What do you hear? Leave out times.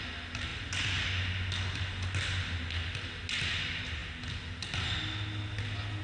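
Volleyball being hit back and forth during a rally.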